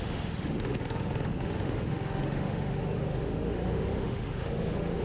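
Onboard sound of a minikart's Honda four-stroke engine running. Its revs drop as the kart slows through a corner and pick up again near the end as it accelerates out.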